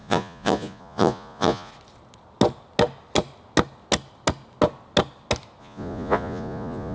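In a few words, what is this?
bow saw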